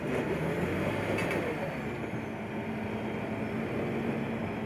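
MAN truck's diesel engine running under load as the tractor unit and tipper trailer drive over loose gravel, with tyre and ground noise; louder for the first couple of seconds, then a steady hum.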